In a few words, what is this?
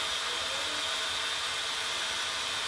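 power drill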